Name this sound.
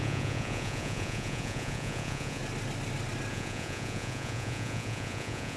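locomotive engine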